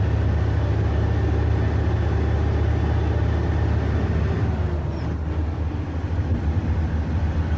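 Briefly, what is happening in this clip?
Heavy truck's diesel engine running under way, heard from inside the cab.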